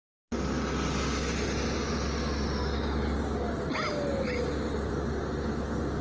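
Airliner cabin noise while taxiing: a steady engine drone with a strong low hum and a faint whine falling in pitch, starting suddenly after a short silence. Two short chirps come about three and a half seconds in.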